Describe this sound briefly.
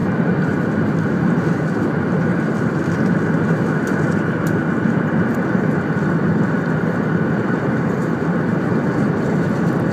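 Inside the passenger cabin of a 200 series Shinkansen running at speed: a steady rumble of the train on the track, with a faint high whine.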